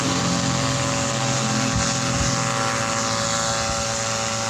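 Steady electrical hum from a homemade 12 V battery inverter, with the small motor on its 12 V supply running: a constant drone of several overlapping tones.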